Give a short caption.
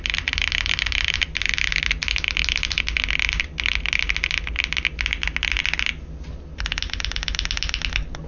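Typing on a Wuque Mammoth20 numpad fitted with Wuque Aurora switches and GMK Lux keycaps.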